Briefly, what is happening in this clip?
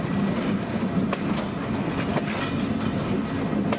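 Open freight wagons of an engineering train rolling past, their wheels rumbling steadily on the rails.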